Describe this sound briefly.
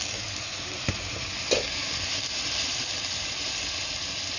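Chopped onions sizzling in a frying pan over a wood fire.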